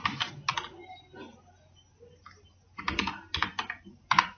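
Computer keyboard keystrokes: a few keys in the first second, a pause, then a quicker run of keys near the end.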